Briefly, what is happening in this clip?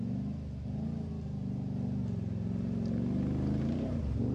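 Quad bike (ATV) engines revving up and down as the machines ride a rough dirt track, the pitch rising and falling over and over.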